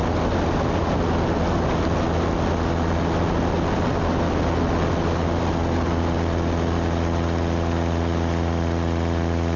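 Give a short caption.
Engine and propeller of a CubCrafters Carbon Cub FX3 ski-plane, its horizontally opposed four-cylinder engine running at a steady, unchanging drone during the climb-out after takeoff.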